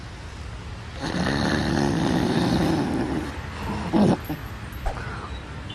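A man snoring: one long snore of about two seconds, followed by a few short, sharp sounds.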